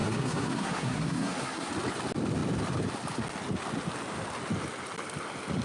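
Wind gusting against the microphone over the wash of surf, with a few brief sharp knocks.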